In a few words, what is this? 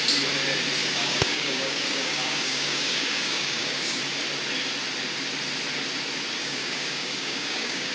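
hot shop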